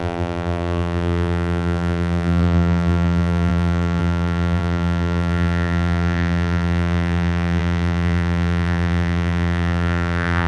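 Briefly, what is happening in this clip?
Tractor diesel engines held at full throttle, about 2000 rpm.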